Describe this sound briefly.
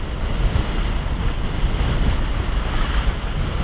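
Wind buffeting the microphone over water rushing and splashing past a windsurf raceboard's hull as it sails fast in a strong breeze. The sound is dense and low, swelling and easing unevenly with the gusts and chop.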